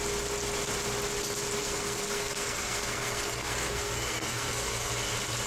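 Rain falling steadily, an even hiss with a few faint drip ticks.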